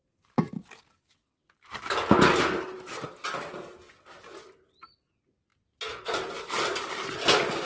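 Thin metal roofing sheets being handled and shifted over gravel: a short knock under a second in, then two stretches of scraping and rattling, each about two seconds long.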